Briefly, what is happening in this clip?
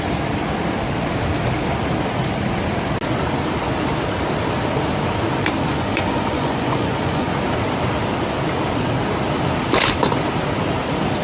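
Split bamboo slats clicking and knocking against a woven bamboo cage as a lattice lid is fitted on: a handful of sharp knocks.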